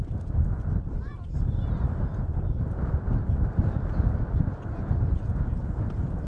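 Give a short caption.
Spades and boots thudding into loose soil as pine seedlings are tamped in, over a constant heavy low rumble, with people talking in the background.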